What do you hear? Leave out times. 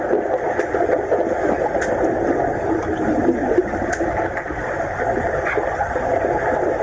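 Steady muffled hum and hiss of pool water heard underwater, with a few faint clicks here and there.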